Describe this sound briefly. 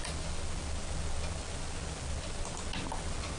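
Computer keyboard keystrokes and mouse clicks, a few scattered taps and short clusters, over a faint steady low hum.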